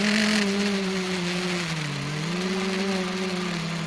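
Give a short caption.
Small R/C multicopter's motors and propellers buzzing, heard from its onboard camera, the pitch constantly rising and falling as the throttle changes in flight.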